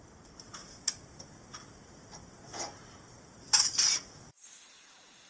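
Light metallic clicks and taps of a thin steel shim being slid under a stationary milling-machine end mill to set the cutter height. About four seconds in come two louder metal-on-metal scrapes as the shim is drawn out, and then the sound cuts off suddenly to a faint hiss.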